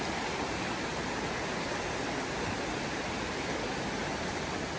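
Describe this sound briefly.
Creek in flood, brown water rushing fast and high against its banks: a steady, even roar of running water.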